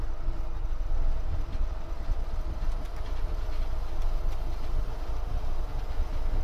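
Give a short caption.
Heavy vehicle driving at steady speed, heard from inside the cab: continuous engine and road rumble, strongest in the deep bass, with frequent short clicks and rattles.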